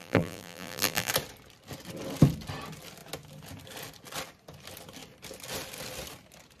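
A plastic bag crinkling and tearing as it is pulled open and worked off a boxed electrical unit, with a single knock about two seconds in.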